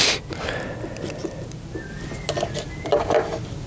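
Hands handling heavy battery cables and their metal lugs. There is a short rustle just after the start, then a few small clicks in the second half as the lugs are fitted together.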